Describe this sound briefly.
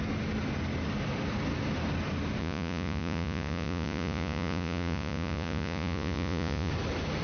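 Steady cabin noise inside an Airbus A320 airliner: a constant low hum under an even rushing drone, unchanging throughout.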